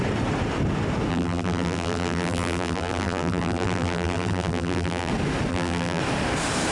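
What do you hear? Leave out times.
Airport apron shuttle bus under way across the tarmac: a steady, loud rumble of engine and road noise.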